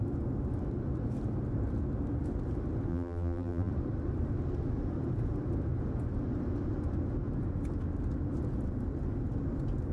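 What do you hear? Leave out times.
Steady road and engine noise heard from inside a moving car, a low, even rumble.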